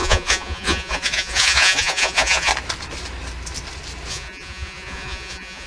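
A quick run of clicks, taps and rustles as a plastic stencil and spray bottles are handled on a paper-covered table, loudest about one and a half seconds in, then quiet.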